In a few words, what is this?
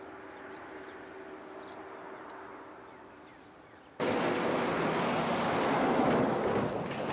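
diesel locomotive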